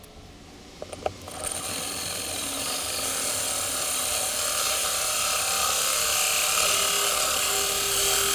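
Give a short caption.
Cordless drill with a 2¾-inch hole saw cutting through the boat's cabin wall.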